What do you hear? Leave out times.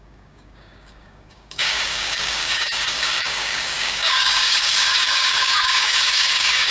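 Small gravity-feed paint spray gun hissing with compressed air in three bursts as the dark green coat is sprayed, the third burst uneven and sputtering.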